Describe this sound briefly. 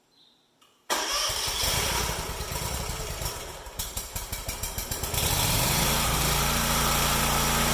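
Kawasaki FX691V 22 hp V-twin on a SCAG Tiger Cat mower being started by its electric starter.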